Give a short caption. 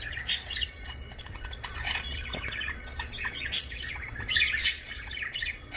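Blue budgerigar chattering: a continuous warble broken by sharp, high chirps, some much louder than the rest, scattered throughout.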